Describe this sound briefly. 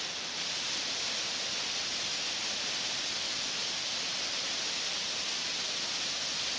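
Rushing river water: a steady, loud roar of whitewater rapids and water pouring over a low dam.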